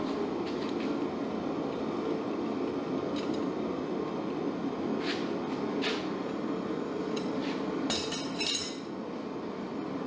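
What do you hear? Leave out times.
A steady roar runs underneath scattered light metallic clinks of the steel damascus blade being handled on the anvil.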